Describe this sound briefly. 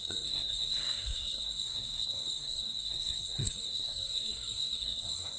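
Crickets trilling steadily in a continuous high-pitched chorus.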